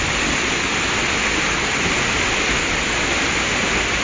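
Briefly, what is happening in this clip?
Waterfall spilling over tiered rock ledges, a steady, unbroken rush of falling water.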